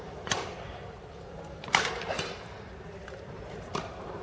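Badminton rally: sharp racket strikes on a shuttlecock, about four, the loudest about two seconds in, each ringing briefly in the large hall.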